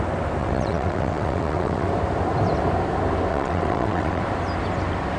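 Boeing 787-8 jetliner's two Rolls-Royce Trent 1000 turbofans at climb power just after take-off, heard from a distance as a steady low drone.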